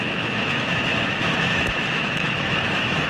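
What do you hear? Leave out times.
Snowplow vehicle's engine running under load as it pushes snow.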